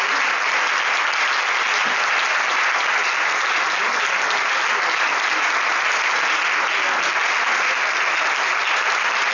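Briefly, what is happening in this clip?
Audience applauding steadily for nearly half a minute.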